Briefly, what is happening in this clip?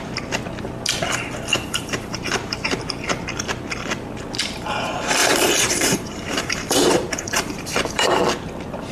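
Close-miked eating sounds: chewing and crunching of radish kimchi and rice, with a spoon tapping and scraping against a glass bowl in many short clicks. Several louder bursts of mouth noise stand out.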